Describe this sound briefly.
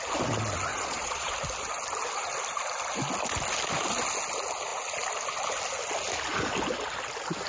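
Shallow rainwater stream rushing over a flooded dirt path, with a few short splashes from a dog wading through it.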